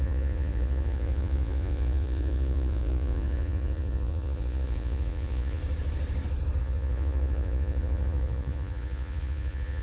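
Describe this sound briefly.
Motorcycle engine running as the bike is ridden at low speed, with a steady low rumble.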